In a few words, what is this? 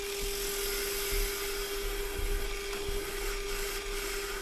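drill press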